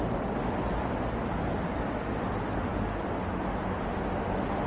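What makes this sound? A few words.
traffic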